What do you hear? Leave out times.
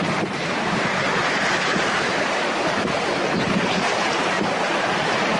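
Wind buffeting the microphone over choppy water, with waves lapping: a steady rushing noise.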